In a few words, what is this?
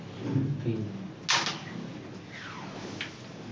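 carrom board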